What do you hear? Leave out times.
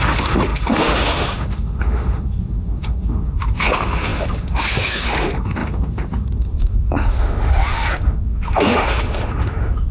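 Water splashing and sloshing in several irregular bursts as a hooked fish thrashes at the surface beside a kayak.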